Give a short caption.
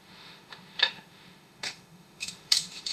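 Metal kitchen tongs clinking and tapping against a stainless steel pot and plate as boiled sweet potatoes are lifted out.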